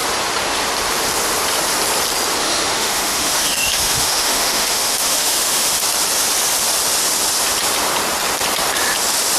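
Hand-pumped backpack sprayer misting liquid onto a pile of coffee pulp: a faint hiss that grows louder about three and a half seconds in, with scattered sharp clicks.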